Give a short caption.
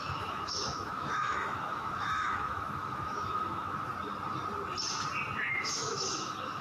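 Crows cawing and small birds chirping in the background, as scattered short calls throughout, over a steady high-pitched hum.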